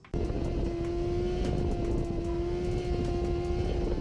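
Motorcycle engine running at steady revs while riding, over wind noise. It starts abruptly a moment in and holds one steady pitch.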